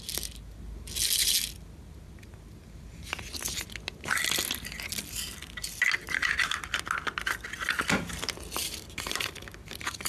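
Slime topped with foam beads and sprinkles crackling and crunching as plastic molds are pressed and shifted on it, with small plastic clicks and one sharp click about eight seconds in. A short hiss comes about a second in, before the crackling starts.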